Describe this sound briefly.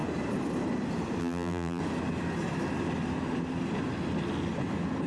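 Freight cars of a long manifest train rolling past close by: a steady, loud rumble and clatter of steel wheels on the rails.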